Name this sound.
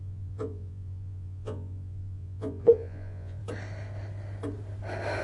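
ticking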